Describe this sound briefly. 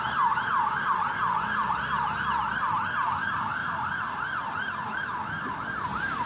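Siren of a Dublin Fire Brigade turntable ladder fire engine on an emergency call: two slow rising-and-falling wails.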